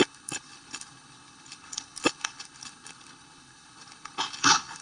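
Small scissors snipping excess plastic off the top of a small bag: a few faint, sharp clicks, then one much louder clack with a brief rustle near the end.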